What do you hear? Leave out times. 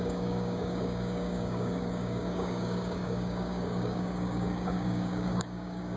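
Aquarium air pump humming steadily, with air bubbling up through the volcano bubbler ornament and small ticks of bubbles.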